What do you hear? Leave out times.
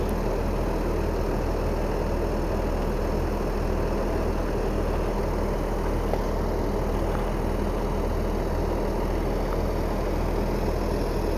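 Fendt 718 tractor's six-cylinder diesel engine running steadily with an even low hum.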